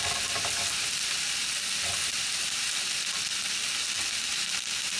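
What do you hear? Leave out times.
Onion, carrots and snap peas sizzling in hot olive oil in a stainless steel frying pan: a steady frying hiss throughout. Scattered sharp clicks and taps come from pieces dropping into the pan and a metal spoon stirring against it.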